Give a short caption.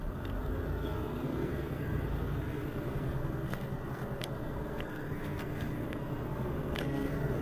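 Mercedes-Benz Citaro city bus engine idling steadily at a stop, with a few sharp clicks.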